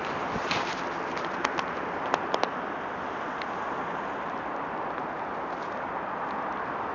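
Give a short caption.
Steady roar of city traffic heard outdoors.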